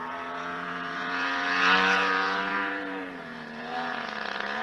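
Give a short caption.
DLE-111 twin-cylinder two-stroke gas engine of a large Pilot Edge RC aerobatic plane in flight.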